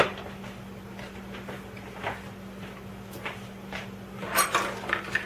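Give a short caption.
Small clicks and clinks of a plastic accessory case and small metal rotary-tool accessories being handled on a table.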